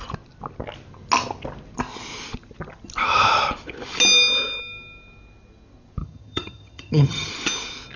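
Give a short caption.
Metal spoon scraping and clinking in a stainless-steel bowl.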